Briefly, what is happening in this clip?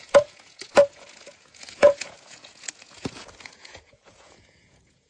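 A blade chopping raw squirrel meat and bone on a leaf.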